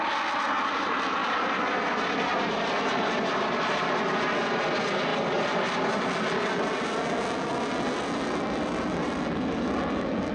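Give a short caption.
Jet noise from a Dassault Rafale's twin Snecma M88 turbofans with the afterburners lit as the fighter manoeuvres overhead. The sound is loud and continuous.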